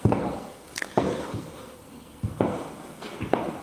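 Stiletto-heeled boots clicking on a hard studio floor as the wearer walks and turns, about eight separate heel strikes at an uneven, unhurried pace.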